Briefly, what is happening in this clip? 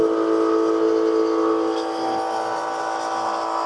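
Small portable transfer pump running with a steady whine, pumping water out of an electric water heater tank through a hose to empty it.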